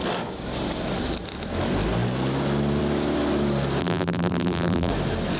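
Outrigger passenger boat's inboard engine running hard as the boat gets under way. About two seconds in, its note rises and then holds steady for a few seconds before easing near the end, over a steady rush of wind and water.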